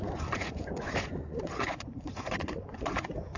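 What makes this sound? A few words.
footsteps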